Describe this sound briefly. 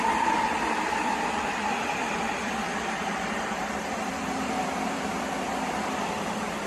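Sapporo Municipal Subway Tozai Line 8000-series rubber-tyred train running through the tunnel, heard from inside the passenger car: a steady rumbling ride noise under a high hum. The hum holds steady.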